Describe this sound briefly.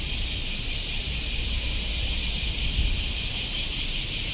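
Summer insects in a run of short takes. First a faint hum.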